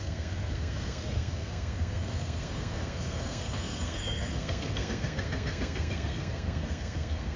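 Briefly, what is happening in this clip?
Double-stack intermodal freight train's well cars rolling past: a steady low rumble of steel wheels on rail.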